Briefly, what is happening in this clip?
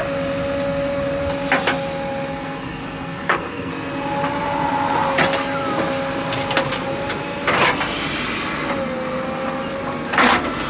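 JCB 3DX backhoe loader's diesel engine running steadily under hydraulic load as the backhoe digs soil, its pitch wavering with the work. Sharp clanks and knocks from the bucket and arm are scattered throughout.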